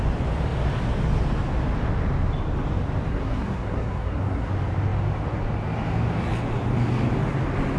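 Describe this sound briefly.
Road traffic on a busy multi-lane city avenue: a steady rumble of engines and tyre noise, with passing cars and trucks swelling and fading several times.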